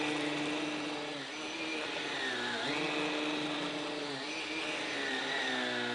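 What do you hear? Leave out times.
Halo Capsule X cordless stick vacuum running on carpet with its motorised floor head.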